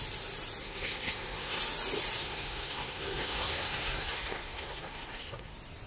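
Liquid added to hot mutton masala in a large aluminium pot, sizzling and bubbling in a steady hiss that swells in the middle and fades toward the end.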